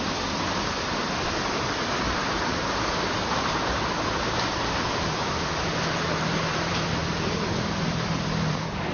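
Steady rush of flowing water, with a low steady hum joining about halfway through and stopping shortly before the end.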